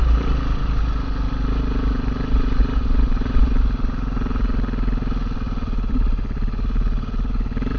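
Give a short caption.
Dirt bike engine running under load, its note rising and falling with the throttle.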